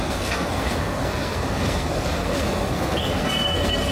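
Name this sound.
diesel locomotive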